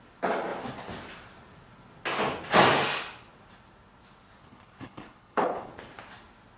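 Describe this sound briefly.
Irregular knocks, clunks and scraping handling noises, a dozen or so, from hands-on work on a convertible top's rear window curtain and its fittings inside the car.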